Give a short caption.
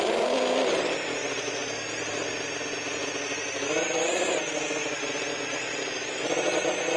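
Brushless motors and 10-inch propellers of an FPV quadcopter whining, heard from on board, with the pitch rising and falling as the throttle changes.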